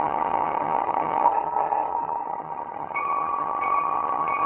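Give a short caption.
Proto-Sound 3 sound system of an MTH Premier O-scale SD24 model diesel locomotive.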